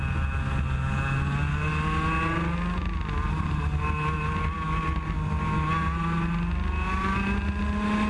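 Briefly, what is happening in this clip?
IAME X30 125cc two-stroke kart engine at racing speed, heard onboard. Its note climbs gradually down the straights and drops sharply under braking into corners, several times over.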